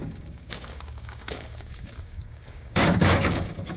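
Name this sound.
gate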